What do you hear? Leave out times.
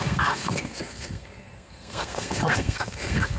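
A dog making short, irregular play noises while mouthing and pushing a ball across grass.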